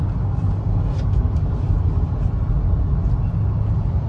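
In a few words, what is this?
car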